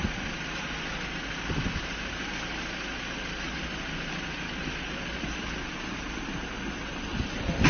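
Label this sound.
car horn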